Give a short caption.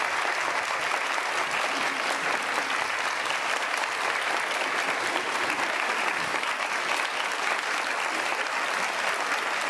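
A large crowd applauding, breaking out suddenly and keeping up a dense, steady clapping without a break.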